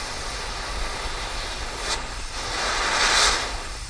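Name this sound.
gas torch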